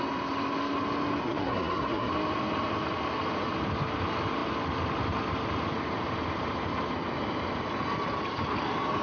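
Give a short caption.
Sur-Ron X electric dirt bike under way, its motor and drive whining in several pitches that rise and fall with speed over a steady rush of wind and tyre noise.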